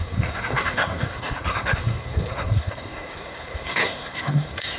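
Blue heeler panting rapidly. Near the end, three sharp clicks, the last two loudest.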